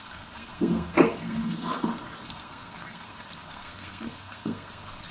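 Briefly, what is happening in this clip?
Thick masala gravy with separated oil bubbling in a wok around beef trotters.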